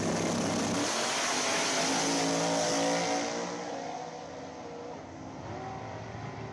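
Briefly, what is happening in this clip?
Two drag-race vehicles, a classic muscle car and a pickup truck, launching side by side.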